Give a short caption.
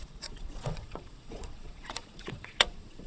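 Knife filleting a lookdown fish.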